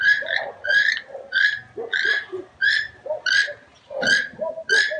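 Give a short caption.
Toucans calling.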